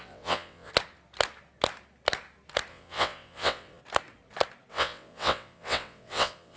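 Hands clapping in a steady, even rhythm, about two sharp claps a second.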